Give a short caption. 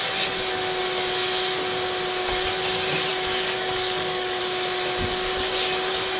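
Vacuum cleaner running steadily with a constant whine, its nozzle scraping and rubbing against the inside of a clothes dryer's front opening as it sucks up lint and debris.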